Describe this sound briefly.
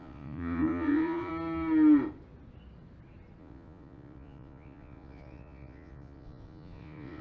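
Cows mooing.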